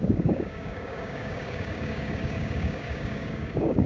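Diesel engine of a Cat 312E L hydraulic excavator running steadily, heard from inside the cab, with two brief louder surges, one about a third of a second in and one near the end.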